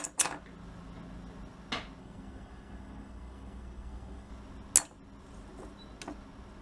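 Hard-drive voice-coil magnets and steel pole plates being handled, giving several sharp metal clicks: two close together near the start, one about one and a half seconds in, a loud one about four and a half seconds in and a lighter one near six.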